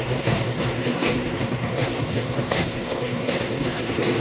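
Autoprint sheet-fed offset printing press running in production, a steady mechanical clatter and hiss with a regular knock about every three quarters of a second, keeping pace with the sheets it prints.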